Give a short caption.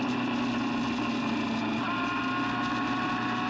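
A 2008 Yamaha FZ6's 600 cc inline-four engine running hard on track, heard from onboard.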